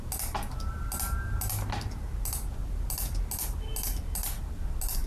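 Irregular clicking of a computer keyboard and mouse: about fourteen short, sharp clicks, two or three a second.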